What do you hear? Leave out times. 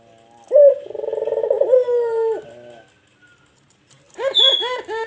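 A caged puter (Barbary dove) cooing in a deep, bass-heavy voice.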